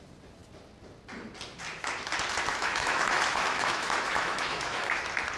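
Audience applauding, starting about one and a half seconds in and easing off near the end.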